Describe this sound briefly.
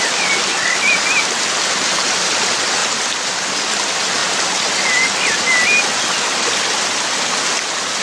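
Steady rushing water of a waterfall.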